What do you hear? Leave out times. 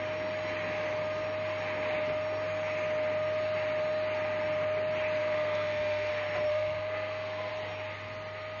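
Canister vacuum cleaner running on carpet with a steady whine.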